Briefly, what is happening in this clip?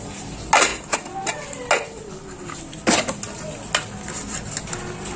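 Orange plastic lid being worked on a small clear plastic storage jar.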